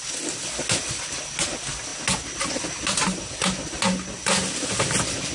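A series of about eight sharp knocks at irregular intervals, some under a second apart, with the loudest about four seconds in.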